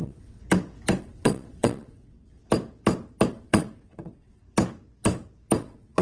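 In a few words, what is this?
hammer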